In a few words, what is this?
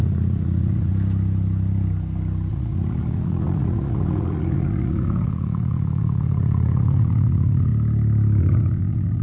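car engine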